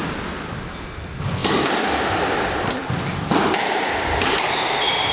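Squash rally: the rubber ball cracking off rackets and thudding against the court walls, a series of sharp knocks a fraction of a second to a second apart starting about one and a half seconds in, with short squeaks from shoes on the wooden floor near the end.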